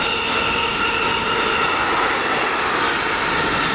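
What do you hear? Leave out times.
An electric locomotive and a long container freight train passing close by.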